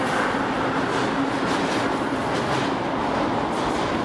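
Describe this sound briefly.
Vintage New York City subway train, with cars from the 1930s to 1970s, running past a station platform: a loud, steady rumble and clatter of steel wheels on the rails.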